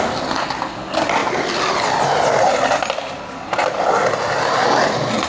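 Skateboard wheels rolling through a mini ramp's transitions, a steady rolling rumble broken by several sharp clacks of the board. The sound cuts off suddenly near the end.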